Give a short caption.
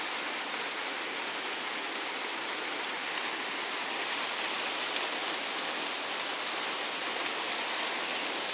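Heavy tropical downpour: a steady, even hiss of rain pouring onto lawns, pavement and a parked car, with no let-up.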